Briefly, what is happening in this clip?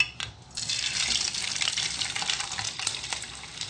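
Dried salted fish (daing) frying in a pan of hot oil.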